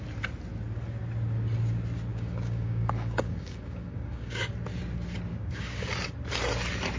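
Steel trowel scraping and spreading wet cement mortar along the back of a concrete kerb stone, with several louder rough scrapes in the second half. A steady low hum runs underneath.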